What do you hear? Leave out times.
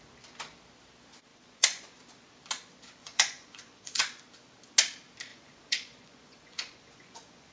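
Close-miked eating sounds from crab: a string of sharp, irregular clicks and cracks.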